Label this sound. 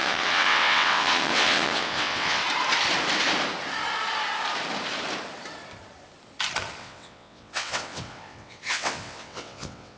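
crowd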